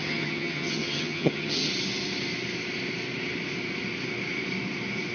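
Automatic tunnel car wash running: water spraying and hanging cloth strips washing over an SUV, a steady mechanical hiss and hum, with one sharp click about one and a half seconds in.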